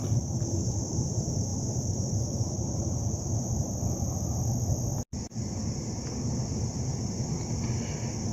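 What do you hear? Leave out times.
A steady, high-pitched chorus of trilling insects in one unbroken band, over a low rumble.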